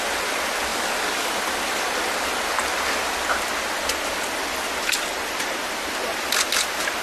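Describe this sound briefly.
Steady rush of flowing water.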